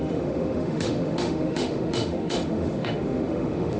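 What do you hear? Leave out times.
Blacksmith's hammer striking 1/4-inch round bar stock on an anvil.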